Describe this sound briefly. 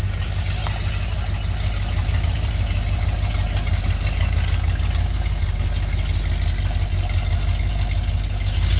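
8.4-litre big-block V8 of an off-road crawler running at low revs as it crawls up a muddy bank.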